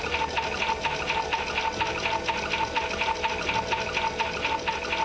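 Battery-powered toy washing machine running its wash cycle: a small motor turning the drum, with a steady rhythmic pulsing about four times a second.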